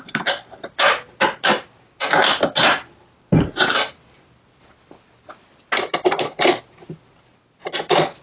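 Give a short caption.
Quick runs of small metallic clicks and clinks from a hand tool and steel fasteners being worked on a chainsaw's bucking spike and bolts, coming in several separate bursts with short quiet gaps between.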